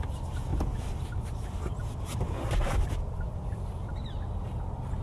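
Kia Niro second-row seatback released and folded forward: a small click of the release latch under a second in, then the seatback landing flat with a double thump about three seconds in.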